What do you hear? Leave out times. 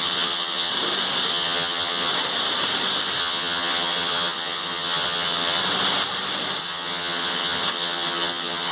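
Washed sunsunia (water clover) greens sizzling in hot mustard oil in an aluminium kadai: a steady hiss.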